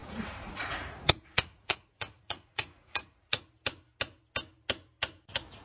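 A pin punch is tapped about sixteen times in quick, even succession, roughly three taps a second. The sharp metallic taps drive a grease-soaked cloth strip down into a steel block's pin hole, building hydraulic pressure under the dowel pin. Soft handling noise comes before the tapping starts.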